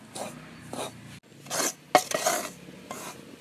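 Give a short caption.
Coconut-shell ladle scraping and stirring dry rice flour in a wide pan.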